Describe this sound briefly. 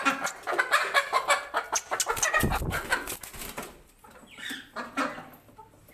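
A hen clucking and squawking in repeated runs of calls.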